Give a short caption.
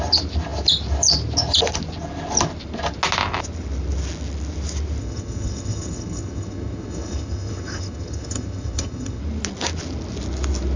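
Parts of an old rusty brass stove being handled and taken apart by gloved hands.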